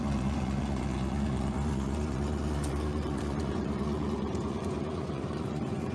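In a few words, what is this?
truck engine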